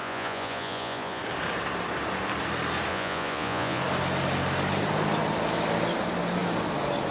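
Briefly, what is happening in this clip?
Street traffic ambience fading in: a steady wash of vehicle engines and road noise.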